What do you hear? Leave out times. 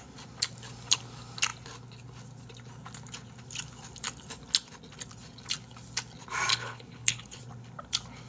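Close-miked eating with chopsticks from a bowl held to the mouth: wet chewing, with many small sharp clicks and a few longer slurping or smacking sounds, over a low steady hum.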